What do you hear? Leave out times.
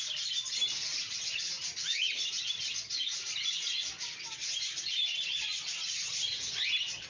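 Caged cockatiel chirping in a steady stream of high chatter, broken by a few short rising calls.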